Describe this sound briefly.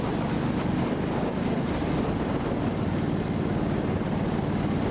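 Ducati twin-cylinder motorcycle engines idling at a standstill.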